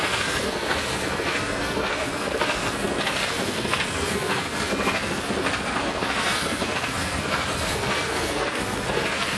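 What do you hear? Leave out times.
Double-stack container freight cars rolling past close by: a steady rumble of wheels on rail with a continuous clickety-clack of wheels crossing rail joints.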